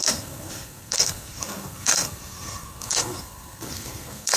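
Five sharp, high clicks about a second apart, made by hands working right at the microphone.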